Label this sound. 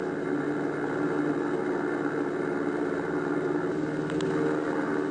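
engine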